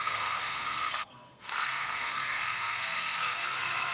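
Steady hiss-like background noise with a few faint steady tones. It cuts out briefly about one and a half seconds in, then resumes.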